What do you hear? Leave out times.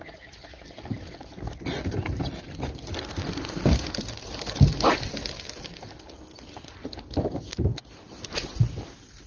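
Fishing tackle being handled aboard a jon boat: rustling reel and line noise from a baitcasting reel being worked, broken by a few short dull knocks.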